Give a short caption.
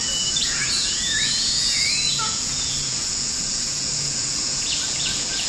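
Jungle ambience: a steady high insect drone with many bird calls whistling and chirping over it, and a low pulsing hum underneath.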